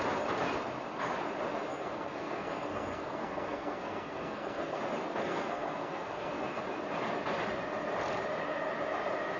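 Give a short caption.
Moscow-2024 (Metrowagonmash 81-775.2) metro train running, heard from inside the car: a steady rumble of wheels on rail, broken by scattered sharp clicks and knocks.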